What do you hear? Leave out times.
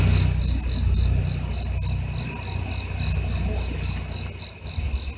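Crickets chirping in a steady, evenly pulsing high trill. A low rumble.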